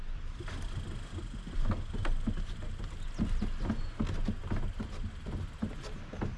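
Footsteps thudding down wooden stairs, about two to three steps a second from about a second in, as a person carries a plastic kayak down them.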